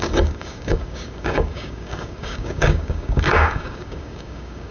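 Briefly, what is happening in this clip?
Chef's knife cutting down through a baked caramel walnut bar on a wooden board: a string of crunches and knocks as the blade breaks through the walnuts and hits the board.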